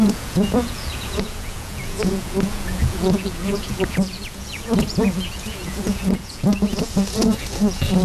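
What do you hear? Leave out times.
An insect buzzing close to the microphone, its pitch wavering as it moves about, with scattered soft clicks.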